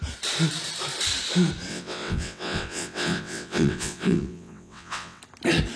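A man breathing hard and muttering in short, quick bursts. A loud thump near the end.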